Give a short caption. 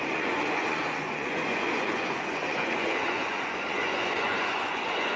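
Commuter electric train passing close by without stopping.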